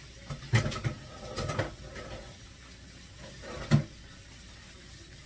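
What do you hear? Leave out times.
A kitchen tap running into the sink with dishes and utensils clinking and clattering now and then.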